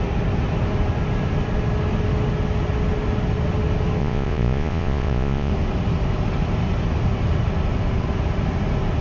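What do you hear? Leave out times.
Steady road and engine noise inside a car cruising at highway speed, a low rumble.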